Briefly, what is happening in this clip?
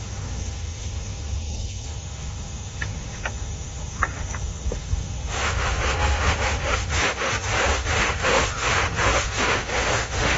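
A stiff brush scrubbing a flat headstone.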